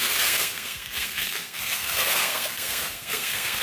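Bubble wrap around a box crinkling and rustling as it is handled and turned over, in several loud surges.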